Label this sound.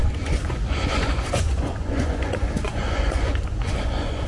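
footsteps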